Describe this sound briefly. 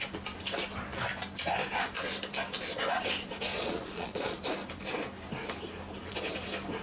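Close-up eating sounds from a woman eating braised chicken by hand: chewing and lip smacks, with sharp clicks and crackles as meat is pulled from the bone.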